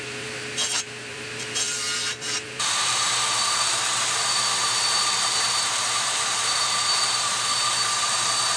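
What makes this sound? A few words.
router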